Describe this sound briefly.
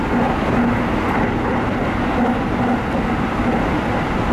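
Tsukuba Express commuter train heard from inside its rear cab while running on an elevated track: a steady rumble of wheels on rail with a constant hum.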